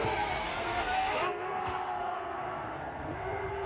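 Football stadium crowd cheering a home goal, with loud, long held shouts from many voices.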